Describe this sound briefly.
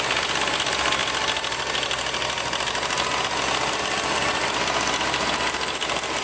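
Off-road vehicle engine running steadily under an electric winch's motor whine that wavers up and down in pitch as the winch hauls a stuck Jeep Grand Cherokee out of the mud.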